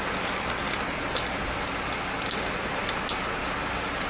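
Aquarium sump water trickling steadily as it drips through the holes of a drip tray onto polyester filter pads, with a few sharp ticks of single drips.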